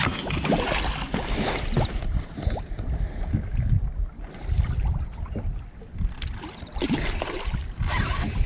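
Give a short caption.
Scattered light knocks and clicks of handling on a fishing boat, with quieter stretches between.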